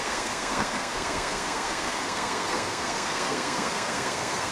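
Shallow mountain river rushing steadily over a rocky riffle.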